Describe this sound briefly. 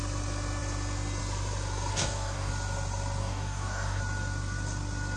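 JCB 3DX Super backhoe loader's diesel engine running steadily while the backhoe digs out a tree stump, with a changing hydraulic whine and scattered sharp knocks and clanks from the bucket and boom.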